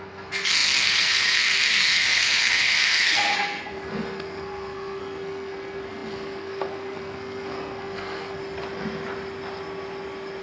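Egg tray making machine running: a loud hiss of air starts just under half a second in and stops abruptly about three seconds later, then a steady hum with one held tone goes on, with a few faint knocks.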